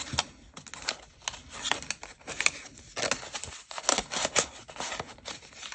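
Paper banknotes and a frosted plastic cash envelope being handled: a run of irregular crinkles and small clicks as the bills are slid out of and into the envelope.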